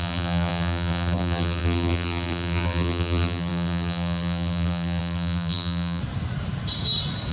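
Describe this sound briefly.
Steady low rumble of motor traffic.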